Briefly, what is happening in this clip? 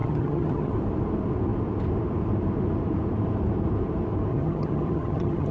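Turbocharged car accelerating heard from inside the cabin.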